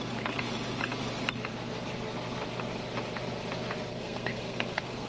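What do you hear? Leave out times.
Knocks and clicks as a piston ring is set into an electric piston ring grinder.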